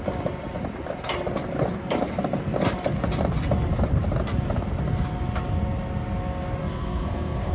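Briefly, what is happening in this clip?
Kubota SVL95 compact track loader's diesel engine running as the machine climbs onto an equipment trailer.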